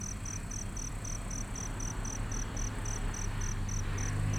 都會園路, Xitun Dist., Taichung City - Insects
Insects sound, Traffic sound, Binaural recordings, Sony PCM D100+ Soundman OKM II
Xitun District, 都會園路, 9 October 2017